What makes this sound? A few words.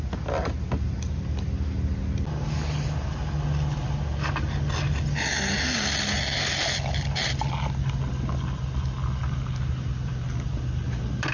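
pouring water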